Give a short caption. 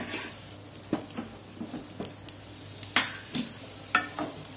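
Cumin seeds crackling in hot oil in a kadhai.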